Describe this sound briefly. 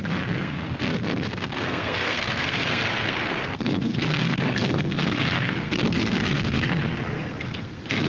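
Artillery barrage: shells bursting one after another in a dense, continuous rumble, with short lulls between runs of blasts.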